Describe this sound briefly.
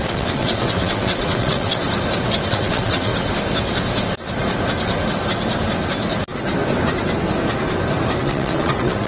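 MAN B&W MC-series two-stroke marine main diesel engine running.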